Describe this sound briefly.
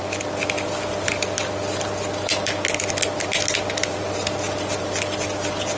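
Scattered sharp clicks and taps of hard parts being handled as an accessory rail mount is fitted to a Tokyo Marui H&K USP airsoft pistol and its bolt is turned with a small wrench. The clicks come singly and in short clusters over a faint steady hum.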